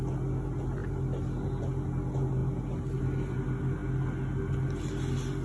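Steady low mechanical hum, holding one pitch without change.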